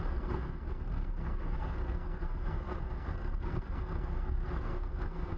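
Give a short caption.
Steady vehicle noise heard on board during a ride: a constant low rumble with a faint steady hum.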